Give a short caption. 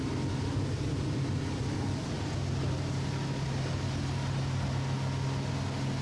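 Motorboat engine running steadily at speed, with water and wind hiss, heard from on board.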